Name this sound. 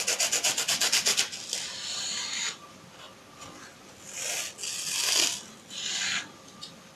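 knife cutting sponge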